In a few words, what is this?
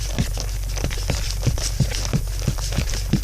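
fork stirring slime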